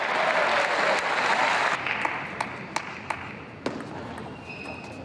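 Arena crowd applauding after a table tennis point, fading about two seconds in. Then a rally begins: a run of sharp clicks of the celluloid ball striking bats and table, with a short squeak near the end.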